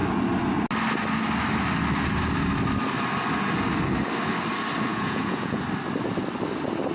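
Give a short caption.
Diesel engine of a heavy dump truck running steadily as the loaded truck drives slowly over soft sand.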